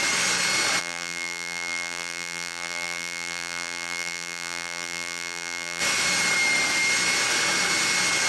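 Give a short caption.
Spindle sander running with a shop vacuum drawing dust through its base: a steady whining hum as a steel knife blank is pressed against the sanding drum.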